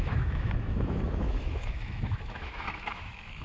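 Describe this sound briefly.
Mountain bike ridden fast down a dirt trail: wind rushing over the rider's camera microphone, tyre noise on loose dirt, and repeated rattles and knocks from the bike over bumps.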